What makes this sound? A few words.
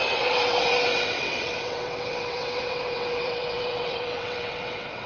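ducted fan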